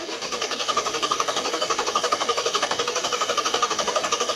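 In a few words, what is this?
diesel engine cranking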